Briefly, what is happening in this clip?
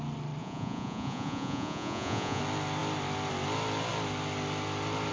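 Pulling vehicle's engine running hard under load.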